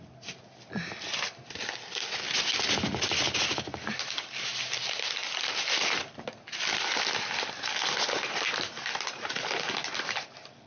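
Brown kraft paper wrapping being crinkled and torn open by hand: a dense run of crackling paper rustle that starts about half a second in and stops shortly before the end.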